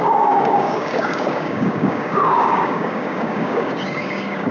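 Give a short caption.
Wind buffeting the microphone and water moving around a small open skiff.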